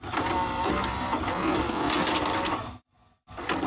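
A small machine mechanism whirring and clicking, with a thin high whine over it. It cuts out about three seconds in and then starts again.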